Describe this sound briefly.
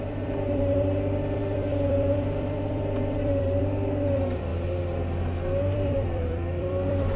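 Komatsu 320 wheel loader's diesel engine, heard from inside the cab, running steadily under load while pushing wood chips up a pile.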